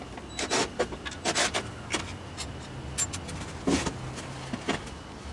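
Wooden boards and fence pieces being handled on a table saw's steel top: irregular light knocks and clicks with some rubbing as the wood is picked up, slid and set down.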